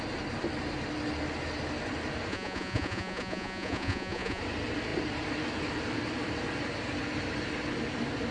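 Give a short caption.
Truck engine running as the truck rolls slowly along a steel ferry ramp, heard from inside the cab: a steady drone with a low hum.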